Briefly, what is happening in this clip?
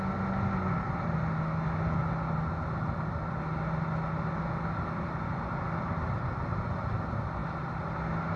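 Ferrari California's V8 exhaust at a low, steady cruise, heard from the rear of the car, over tyre and road noise from a rough surface.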